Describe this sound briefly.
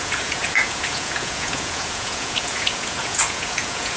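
Cats eating soft raw meat from a plastic platter: faint, irregular smacks and clicks of chewing and licking.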